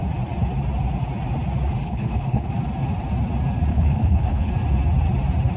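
Steady low rumble of distant road traffic, swelling slightly about two-thirds of the way through.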